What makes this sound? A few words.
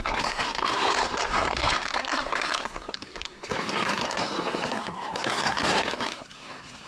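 paper bag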